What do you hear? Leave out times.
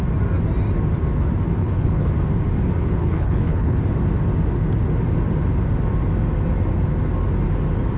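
Boeing 737 MAX 8's CFM LEAP-1B jet engines at takeoff thrust during the takeoff roll, heard inside the cabin over the wing: a loud, steady, deep rumble with a faint steady whine above it.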